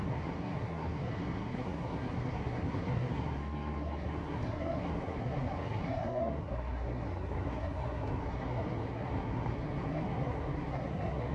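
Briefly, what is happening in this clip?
Inside an articulated city bus under way: the diesel engine and drivetrain run with road and rattle noise.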